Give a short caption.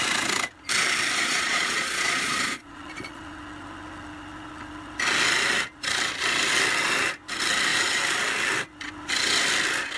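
Hand-sanding an old pine vase as it spins on a wood lathe.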